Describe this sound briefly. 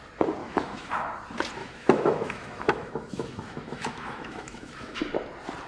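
Footsteps on a wooden stage floor: light, irregular steps and small knocks as two people walk about.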